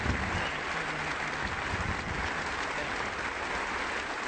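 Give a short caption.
A large audience applauding, a steady unbroken clapping that holds at one level for the whole time.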